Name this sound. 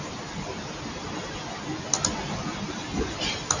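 click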